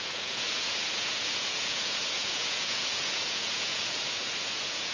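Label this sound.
rustling leaves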